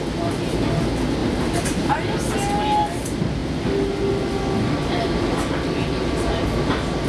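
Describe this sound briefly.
Long Island Rail Road commuter train heard from inside the car while running at speed: a steady rumble of wheels on rail.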